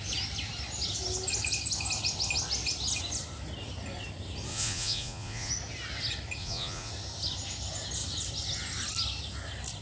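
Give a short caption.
Small birds chirping and twittering continuously.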